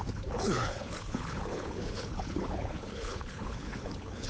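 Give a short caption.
Kayak paddle dipping and splashing with each stroke at an uneven pace, water washing along the plastic hull, and wind rumbling on the microphone.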